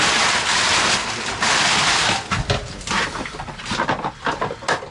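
Plastic tarp rustling and crinkling as it is lifted and pulled aside, followed by a string of short knocks and clatters from clutter being shifted, with one sharper knock near the end.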